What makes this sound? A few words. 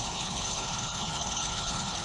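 tractor engine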